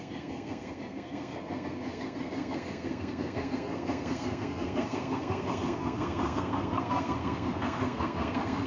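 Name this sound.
train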